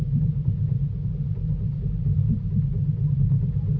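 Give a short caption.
Volvo EC220 DL excavator's diesel engine running steadily with a deep rumble, broken by short louder noisy surges.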